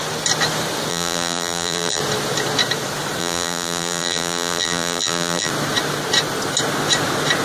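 Light metallic taps and clicks against the steel wheel's lug nuts, each a short ringing tick. They are sparse at first, then come at about two or three a second over the second half.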